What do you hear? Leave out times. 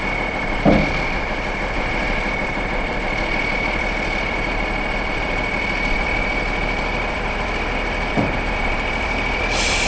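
Farm machinery running steadily: an International 1466 tractor driving a grain auger, and a semi truck's engine running while its grain trailer is lowered. A constant high whine runs through it.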